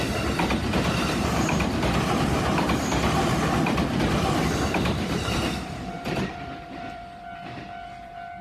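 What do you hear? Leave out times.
Japanese level-crossing alarm bell ringing in a steady pulse as a JR East E257-series limited express electric train approaches.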